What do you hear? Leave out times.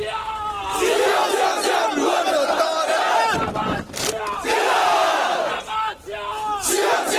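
A large massed troop of soldiers shouting a yel-yel, a unit chant, in unison: many male voices bellowing loud rhythmic phrases with brief pauses between them.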